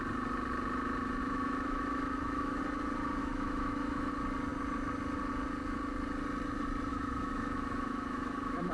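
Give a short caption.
Suzuki DR650 single-cylinder engine running at a steady pace while the bike is ridden, a constant even drone.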